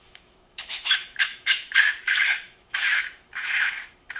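Threaded front cap being unscrewed by hand from a Player One Uranus-C astronomy camera, a run of about eight short rasping scrapes as the threads turn, starting about a second in.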